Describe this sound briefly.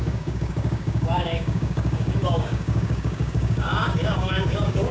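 Honda CD50 motorcycle with a Honda Alpha single-cylinder four-stroke engine running on its stand at a raised idle.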